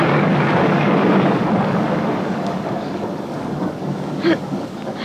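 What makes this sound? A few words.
thunderstorm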